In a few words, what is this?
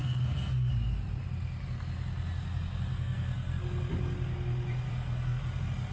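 diesel engine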